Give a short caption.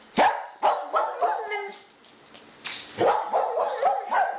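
A dog barking and yipping in three bouts of short calls.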